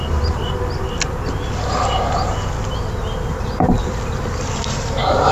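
Honeybees buzzing around an open nucleus colony box, a steady hum that grows louder near the end. A single sharp knock about four seconds in.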